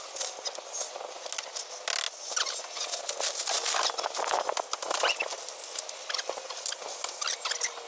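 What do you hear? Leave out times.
Roof work on a tarpaulin-covered barn roof: scattered light knocks, taps and scrapes as the tarp and wooden battens are handled.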